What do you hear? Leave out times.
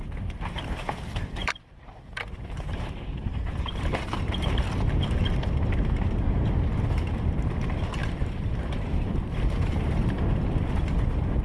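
Wind buffeting a helmet-mounted camera's microphone and the rattle of a downhill mountain bike running fast over a rough dirt trail.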